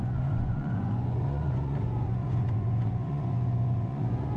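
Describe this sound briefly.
Kubota R430 compact wheel loader's diesel engine, heard from inside the cab, running and changing pitch as the throttle rises and falls.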